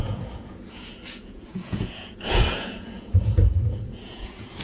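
Loud, heavy breathing through a clogged nose, with a strong noisy breath about two and a half seconds in. Plastic soda bottles are handled and set down on a counter, making dull thumps a little after the middle.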